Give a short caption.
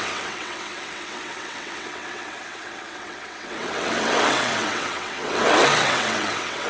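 Petrol engine of a 2006 Hyundai Santa Fe (180 PS) revved in quick blips, each rising and falling in pitch and dropping back to idle. The revs come in groups of three or four.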